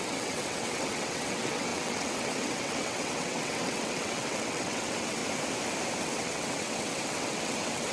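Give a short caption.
Rocky mountain creek rushing over boulders and small cascades, a steady loud rush of water.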